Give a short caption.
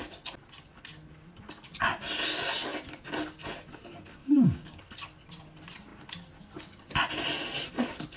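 Close-up eating sounds: shrimp bitten off a skewer and chewed wetly.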